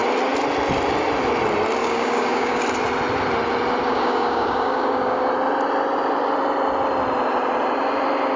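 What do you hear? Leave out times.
Radio-controlled model heavy truck running, a steady engine-like drone whose pitch rises and dips slightly several times as the throttle changes.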